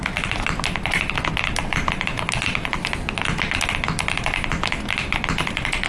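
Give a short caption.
Continuous typing on a Mr. Suit mechanical keyboard with lubed Marshmallow switches, a polycarbonate plate, full foam and GMK keycaps: a dense stream of key clacks.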